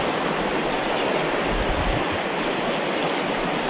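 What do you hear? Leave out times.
Fast-flowing river rushing steadily past rocks and a log-and-stone bank.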